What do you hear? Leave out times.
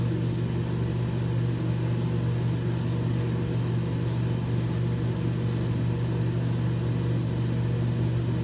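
A steady low mechanical hum at an even level, unchanging throughout, with no other distinct sounds.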